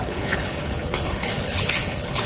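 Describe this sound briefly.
Close-up mouth sounds of a man chewing stuffed pizza bread, with soft crackles as the bread is torn apart by hand.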